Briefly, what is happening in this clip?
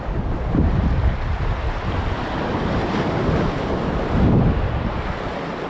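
Small sea waves washing in over a rocky, stony shoreline.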